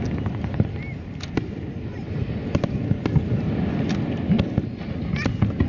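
Aerial firework shells bursting in a display: about ten sharp bangs and crackles, spread irregularly across a few seconds over steady background noise.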